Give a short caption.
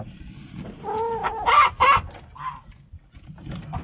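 Hens clucking and giving drawn-out calls.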